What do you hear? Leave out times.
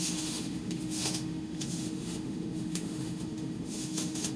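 Wide-tooth comb and fingers working through long, wet curly hair coated in conditioner.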